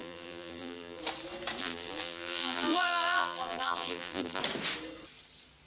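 People's voices crying out without clear words, with scattered knocks and bumps of a scuffle; a wavering high cry about halfway through, and the sound cuts off abruptly about four and a half seconds in.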